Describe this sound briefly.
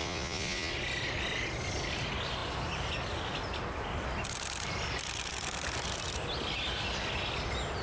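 Young Eurasian spoonbills calling in their colony, a busy chatter of high chirping calls over a steady low rumble.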